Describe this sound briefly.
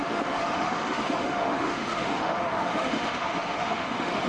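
Vibratory plate compactor running steadily, its engine and shaking steel plate rattling over stone paving slabs.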